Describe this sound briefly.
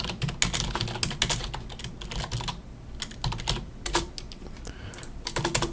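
Typing on a computer keyboard: irregular runs of quick key clicks.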